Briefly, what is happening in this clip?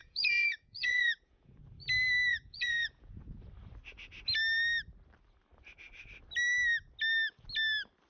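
Changeable hawk-eagle giving a series of shrill, repeated calls.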